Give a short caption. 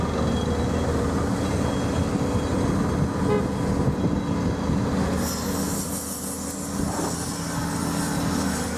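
New Holland E265C crawler excavator at work: the diesel engine running steadily under load and the hydraulics driving the boom and bucket as it digs.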